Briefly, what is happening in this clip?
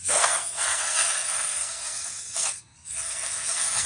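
Hissing blasts of aerosol electrical contact cleaner and compressed air from an air-gun nozzle, flushing gear oil out of the opened transfer case actuator and its micro switch. Three long blasts with short breaks between them.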